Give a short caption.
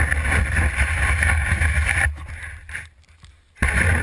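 Snow pusher shovel blade scraping along a concrete sidewalk as it pushes snow, heard through a camera fixed to the shovel's shaft.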